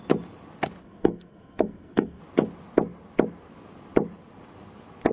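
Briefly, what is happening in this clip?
Hatchet chopping at a stick held against a pine log, sharpening it into a pointed stake.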